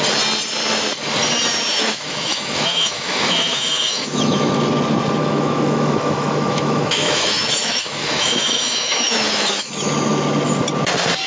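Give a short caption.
Electric miter saw cutting through hardwood strips.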